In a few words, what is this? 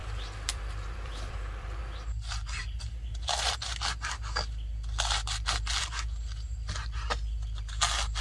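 crinkling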